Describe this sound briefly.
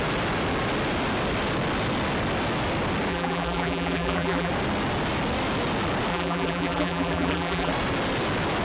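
Overloaded rush of wind and the electric motor of a Radjet 800 RC flying wing in flight, heard through its onboard camera's microphone as a loud, steady noise with no clear tone.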